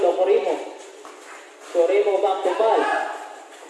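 A man's voice speaking in two short stretches with a pause of about a second between them.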